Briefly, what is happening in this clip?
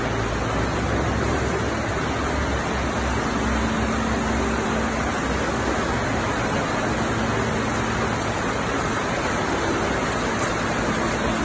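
PET bottle recycling line machinery running: a steady dense noise with a low motor hum that shifts now and then.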